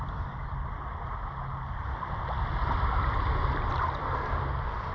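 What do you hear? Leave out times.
Shallow water swishing and lapping around hands holding a kahawai submerged, the fish eased back and forth in the water to revive it before release. A steady low rumble runs underneath.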